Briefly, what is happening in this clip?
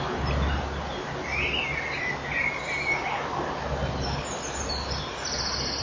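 Birds chirping over a steady hiss.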